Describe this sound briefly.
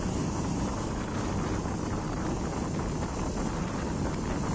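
Wind rushing over the phone's microphone while a Bajaj Pulsar motorcycle is ridden at about 50 km/h, with the engine and road noise running steadily underneath.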